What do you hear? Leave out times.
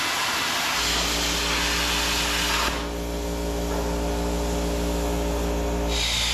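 Short hisses of an aerosol spray-paint can over a steady hum.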